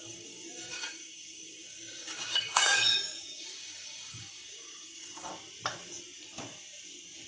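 A round dough cutter being worked on the counter as rolled dough is cut: a few light knocks and one loud metallic clink with a brief ring about three seconds in.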